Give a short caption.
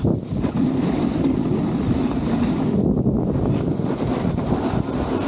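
Snowboard sliding over groomed snow, a continuous scraping rush that eases off briefly several times as the board changes edges, mixed with wind noise on the microphone.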